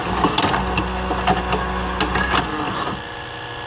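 A faint mechanical whir, like a small motor, with a few sharp clicks scattered through it, cutting off about three seconds in and leaving a faint hiss.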